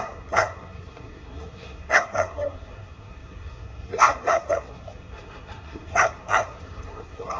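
White cockatoo barking like a dog, in short barks grouped in twos and threes about every two seconds.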